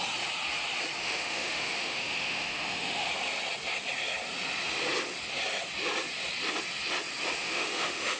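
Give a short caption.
Pressure washer jet hissing steadily as it blasts water against a car's body panels, rocker sill and wheel. At times the hiss flutters rapidly as the jet sweeps across the surfaces.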